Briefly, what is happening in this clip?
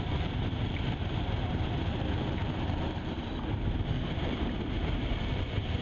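Heritage passenger coaches rolling past on the rails: a steady, loud rumble and rattle of the train in motion.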